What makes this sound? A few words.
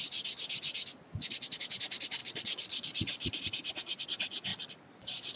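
pastel rubbing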